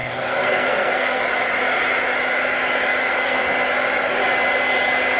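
Handheld hair dryer blowing on wet acrylic paint to dry it: a steady rush of air with a faint high whine. Near the end it is switched off and its whine winds down and fades.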